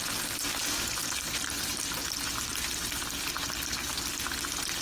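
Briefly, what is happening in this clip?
Diced tomato, tomatillos and onion frying in hot oil in a pan: a steady sizzle with frequent small pops and crackles.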